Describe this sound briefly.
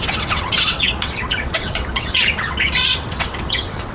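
Mixed flock of budgerigars and zebra finches chirping and chattering, a dense run of short, warbling calls throughout.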